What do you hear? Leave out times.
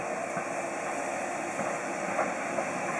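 Steam locomotive and its coaches approaching, a steady hiss of steam and running noise growing louder as it nears, with a few sharp knocks.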